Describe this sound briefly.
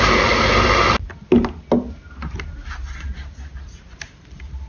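Electric mill grinding rice with water and coconut milk into a wet batter, its motor running with a steady hum.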